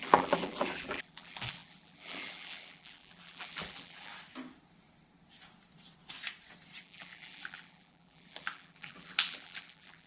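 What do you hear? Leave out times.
Irregular clicks, clinks and knocks of plastic and metal parts being pulled off and set down as the top of a BMW N20 four-cylinder engine is taken apart by hand.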